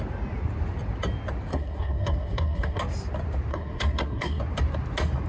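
Rear brake drum of a Toyota Corolla being turned by hand over freshly adjusted new shoes, giving a run of light, irregular clicks that come faster and louder from about halfway through, over a steady low rumble.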